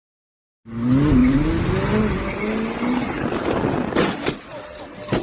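About a second of silence, then a car running hard: the engine revs with a wavering pitch while tyres squeal as a red sports car slides sideways close past. A few sharp knocks follow in the second half.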